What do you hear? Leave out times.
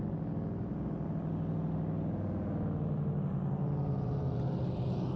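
Speedboat running at high speed close by: a loud, steady deep engine drone.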